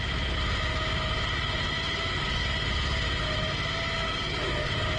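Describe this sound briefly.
A 21-horsepower lawn-tractor engine on a motorized couch running steadily as the couch drives along, its pitch wavering slightly now and then.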